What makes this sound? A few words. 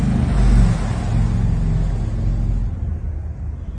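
noise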